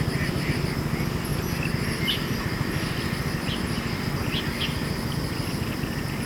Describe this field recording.
Birds singing, Traffic Sound, Small village, In the side of the road, Zoom H2n MS+XY